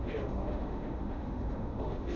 Old Town, Klausenburg, Rumänien - Cluj - Napoca - Piata Muzeuli - Market
At the the Piata Muzeuli on a warm and sunny spring day. The last sounds of the church bell and people on the street talking in different languages. Nearby a small market with people selling traditional first of march flowers.
soundmap Cluj- topographic field recordings and social ambiences